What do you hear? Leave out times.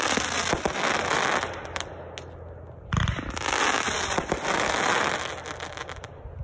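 500-gram consumer firework cakes firing.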